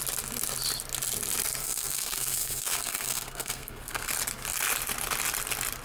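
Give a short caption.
Thin clear plastic parts bag crinkling and crackling as hands work it open and pull a plastic model-kit sprue out. There are sharp crackles throughout.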